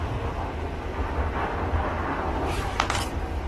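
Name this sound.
handling noise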